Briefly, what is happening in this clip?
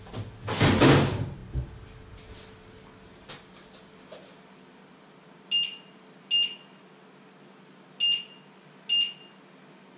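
Touch controls of a glass-top electric hob beeping, six short single beeps.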